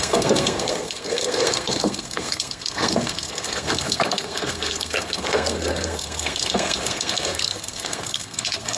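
Irregular light clicks and metallic rattles of a thin steel strap brace being handled and worked against a timber wall frame.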